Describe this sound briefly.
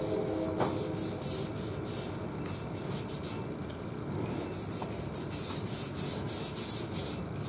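Soft-bristled brush scrubbing back and forth along a Mossberg 590 Shockwave's oiled barrel to work off light surface rust.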